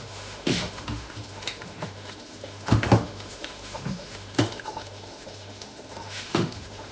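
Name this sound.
cooking pot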